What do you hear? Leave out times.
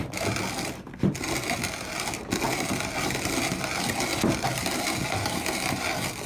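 Vintage hand-cranked conical burr coffee grinder grinding coffee beans on its finest setting: a steady crunching and rasping as the handle turns.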